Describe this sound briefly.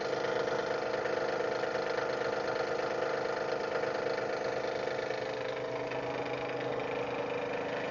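PC250 plastic crusher running, its electric motor and cutting rotor giving a continuous steady hum with a clear steady tone.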